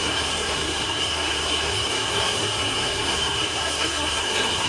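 Metal lathe running steadily, with a constant high whine over a low hum.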